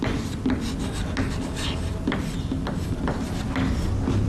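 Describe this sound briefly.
Chalk writing on a chalkboard.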